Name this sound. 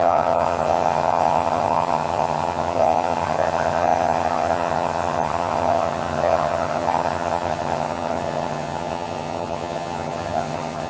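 owl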